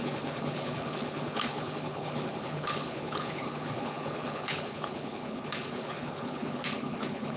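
Silvercrest SECM 12 B4 ice cream maker's mixer motor running steadily and turning its plastic paddle, with a sharp click every second or so. The motor is working again after the repair.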